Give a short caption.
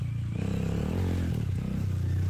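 Off-road motorcycle engines revving up and down over and over.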